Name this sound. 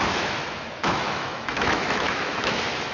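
stepping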